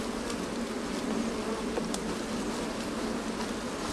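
A colony of wild honeybees on an open comb buzzing steadily as a low, continuous hum. A brief faint click comes about halfway through.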